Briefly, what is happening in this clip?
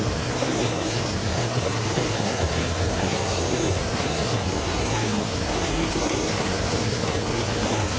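Dry Falls, a waterfall on the Cullasaja River, pouring down a few metres away: a steady, unbroken rushing roar of falling water.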